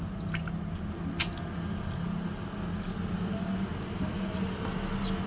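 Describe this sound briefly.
Wet, squishy chewing and biting of juicy mango pieces, with scattered sharp clicks, over a steady low rumble.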